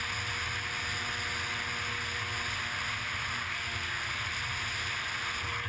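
Racing runabout jet ski running flat out, heard from on board: a steady loud rush of wind and water spray over the engine's faint steady drone.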